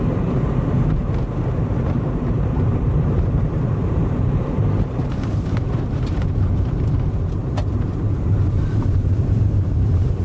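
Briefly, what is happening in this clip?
Steady road and engine noise heard from inside a car's cabin while it drives along, mostly low rumble.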